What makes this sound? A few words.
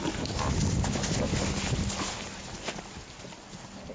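outdoor ambience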